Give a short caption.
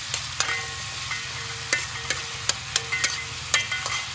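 Pork pieces sizzling in a hot wok while a metal spatula stirs and scrapes them.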